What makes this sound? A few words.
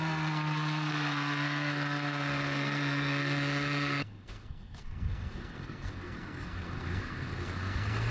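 go kart engine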